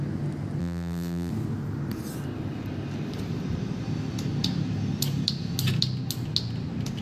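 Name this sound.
bicycle drivetrain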